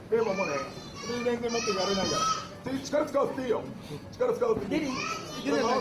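Raised, high-pitched voices shouting from ringside in short bursts, the cornermen and crowd calling out to fighters grappling on the mat.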